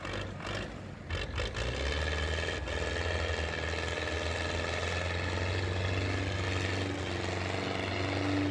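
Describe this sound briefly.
Belarus 80.1 tractor's four-cylinder diesel engine working under heavy load as it hauls a high-piled sugarcane trolley.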